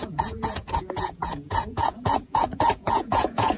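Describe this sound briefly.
Paintbrush scrubbing pastel chalk onto the side of an HO scale model boxcar.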